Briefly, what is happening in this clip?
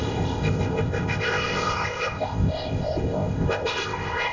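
A vehicle horn sounding two long blasts.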